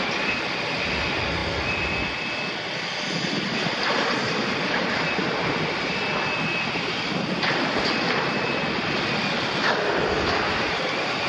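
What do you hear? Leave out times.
Liebherr 974 demolition excavator tearing into the steel wall of a double-walled oil tank: sheet steel screeching and scraping in drawn-out squeals, with crunching metal and the excavator's diesel engine running under load.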